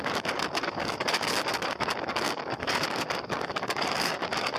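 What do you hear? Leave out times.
Steady road and wind noise from a moving vehicle.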